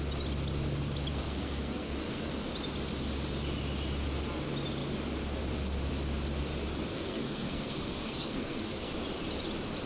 Soundscapes > Nature
Birds and rain sounds
Birds sounds in the village and soon it started to rain
birds, field-recording